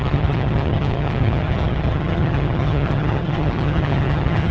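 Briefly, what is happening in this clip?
Diesel locomotive hauling a passenger train, approaching with a steady low engine rumble that grows slowly louder.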